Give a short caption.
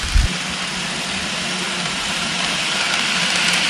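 KATO N-gauge 683 series 'Thunderbird' model train running on the layout track: a crackling, hissy rattle of its wheels on the rails with a low steady hum underneath.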